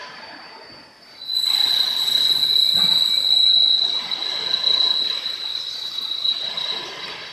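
ALPD1540 high-speed CNC plate drilling machine drilling a plate: a loud, steady high-pitched squeal of the bit cutting starts about one and a half seconds in and eases off near the end, over steady machine noise.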